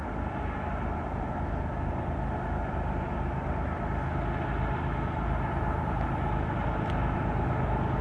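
Diesel locomotive of an approaching freight train: a low engine rumble growing steadily louder.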